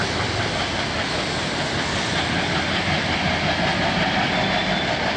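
Diesel-hauled express train of LHB coaches approaching along the line: a steady rumble of the locomotive and its wheels running on the rails.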